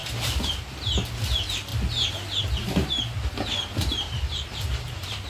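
Chicks peeping over and over, short high falling peeps about two to three a second. A few light knocks and rustles from handling bags and school supplies, over a low rumble.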